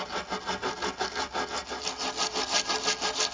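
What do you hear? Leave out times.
Stiff brush scrubbing wet coins in a metal tray.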